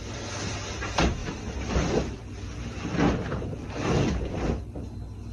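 Bed linen rustling as a white duvet and sheets are lifted and gathered up, in a few noisy swishes, with a sharp knock about a second in.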